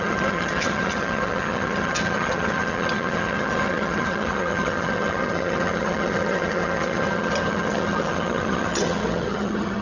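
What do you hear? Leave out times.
Emco manual lathe switched on with a click, its spindle and gearbox running with a steady whine while a twist drill held in the tailstock chuck is fed into the spinning aluminium bar.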